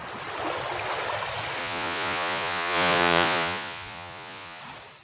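Small waves breaking and washing up a sandy beach. The wash swells to its loudest about three seconds in, then draws back and fades.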